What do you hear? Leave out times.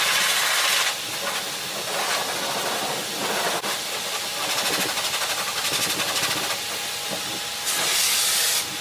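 High-velocity canister pet dryer blowing a steady rush of air through a standard poodle's coat.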